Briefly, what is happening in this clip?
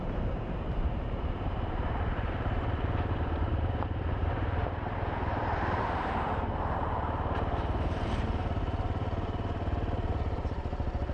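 Honda XR250 Baja's single-cylinder four-stroke engine running as the bike rides and slows onto a gravel roadside.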